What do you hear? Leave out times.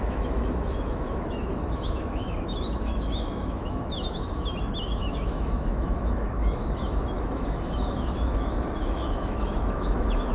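Small birds chirping and twittering over a steady low rumble of background noise.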